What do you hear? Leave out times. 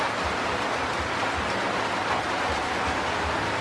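Steady, even hiss of outdoor background noise.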